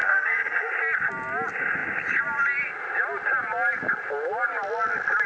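A distant operator's voice received over the speaker of a Kenwood TS-50 HF transceiver on 27.645 MHz, the thin, narrow-band sound of a voice coming in over the radio.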